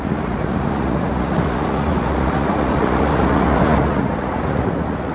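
Road traffic noise: an even rush of tyres and engines that swells to a peak about three and a half seconds in and then eases off, like a vehicle passing close by.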